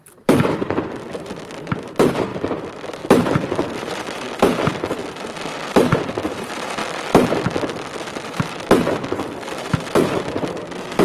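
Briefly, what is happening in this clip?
A 13-shot, 30 mm consumer fireworks battery firing its shots one after another: a faint fizz and a small pop.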